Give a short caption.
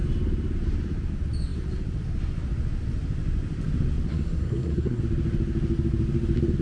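Roadway traffic rumbling steadily.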